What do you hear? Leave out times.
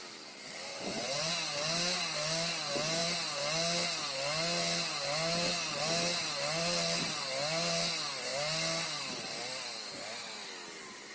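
Petrol chainsaw cutting into a wooden log stump, its engine revving up and down again and again.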